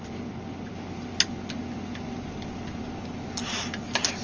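A few faint, sharp clicks and taps of a small T2 precision screwdriver on the screws and plastic shell of a Quest 2 headset, with a short rustle of handling near the end, over a low steady hum.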